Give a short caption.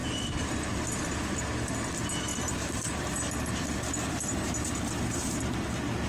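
Steady low outdoor background rumble.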